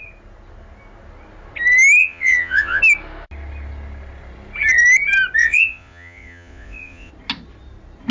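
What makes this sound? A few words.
white-rumped shama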